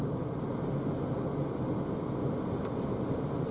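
Steady tyre and wind noise inside the cabin of a Renault ZOE electric car cruising at about 80 km/h, with no engine sound. A light, evenly spaced ticking from the turn signal starts about two and a half seconds in.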